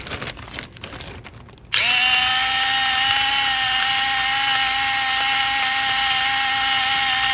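Electric salt grinder's small motor switching on about two seconds in and running with a steady whine as it grinds table salt into a bag of flour, after a few faint handling clicks.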